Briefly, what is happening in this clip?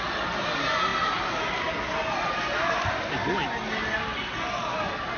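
Crowd chatter and voices echoing in a large gymnasium during a wrestling meet, with occasional dull thuds. A few short, high whistle blasts come through.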